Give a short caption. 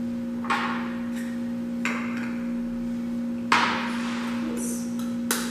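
Eggs being cracked and separated by hand.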